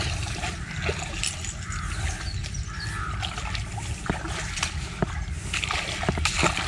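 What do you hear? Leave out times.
Feet wading through shallow river water.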